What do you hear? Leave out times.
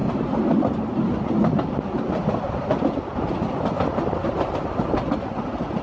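Narrow-gauge steam railway carriage running along the track, heard at the open window: a steady rumble with frequent clicks and knocks of the wheels over the rail joints.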